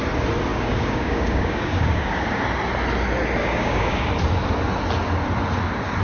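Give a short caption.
Steady city street traffic noise, a continuous rumble of road vehicles with no break.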